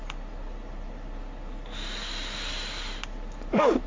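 A drag on a box-mod vape with a dripping atomiser: about a second and a half of steady, airy hiss as the air is drawn through it, then two short voiced throat noises near the end as the harsh menthol vapour is exhaled.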